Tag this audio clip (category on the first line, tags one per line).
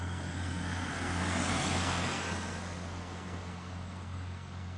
Sound effects > Vehicles
car
field-recording
tampere